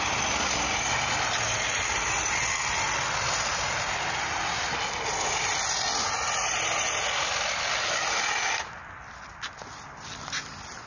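Chainsaw running and cutting brush close to the ground, a steady loud buzz that cuts off suddenly about eight and a half seconds in.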